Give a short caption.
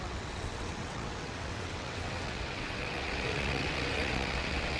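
City road traffic: car engines running close by in a line of queued cars, with a steady low rumble.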